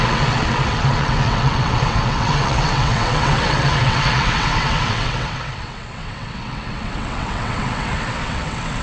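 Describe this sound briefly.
Dassault Mirage 2000's single jet engine running as the jet taxis: a steady jet rumble with a thin high whine.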